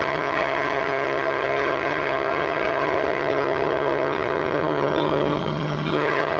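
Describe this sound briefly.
Reading & Northern 425, a 4-6-2 Pacific steam locomotive, sounding its multi-note chime whistle for a grade crossing.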